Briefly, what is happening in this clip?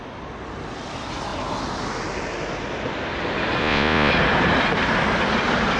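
Shinkansen bullet trains passing at high speed.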